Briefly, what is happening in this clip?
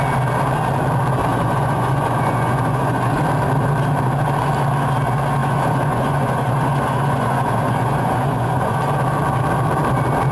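Vehicle engine and road noise heard from on board while driving at a steady pace, the engine note holding a steady low pitch.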